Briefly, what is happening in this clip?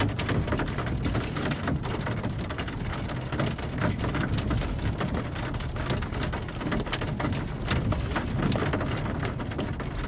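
Steady rain with many separate sharp drop hits, over a constant low rumble.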